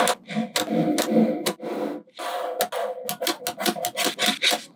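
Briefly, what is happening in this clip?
Small magnetic balls clicking as they snap together and are pressed into place.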